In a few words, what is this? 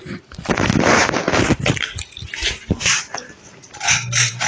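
ceiling fan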